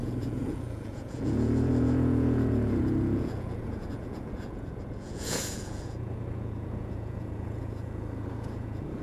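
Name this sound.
motorcycle engine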